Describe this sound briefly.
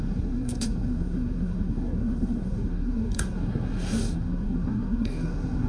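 Steady low room hum with a few short, faint clicks scattered through it.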